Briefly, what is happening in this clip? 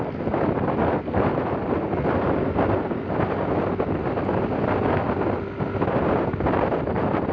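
Wind buffeting the microphone on a moving motor scooter, a loud fluttering rush, with the scooter's engine and road noise underneath.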